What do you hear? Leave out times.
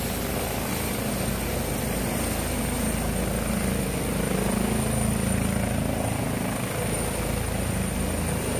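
Airbus H135 helicopter running on the ground with its twin turbines and rotor turning: a steady rotor beat under turbine noise.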